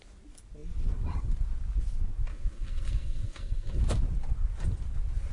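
Wind buffeting the camera's microphone: a loud, rough low rumble that sets in about a second in, with a few faint clicks over it.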